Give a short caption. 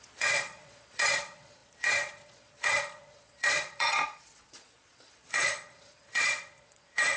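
Hand hammer striking red-hot steel bar on a hornless block anvil, drawing out the rein of a pair of flat-jaw tongs.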